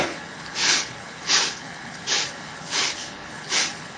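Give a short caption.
Batbout (Moroccan pan bread) turned over by hand onto a griddle pan.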